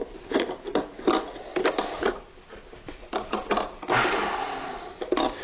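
Plastic clicks and knocks of a PLASSON slip repair tee and its nuts being handled and pushed onto polyethylene pipe, with a scraping rub lasting about a second about three and a half seconds in.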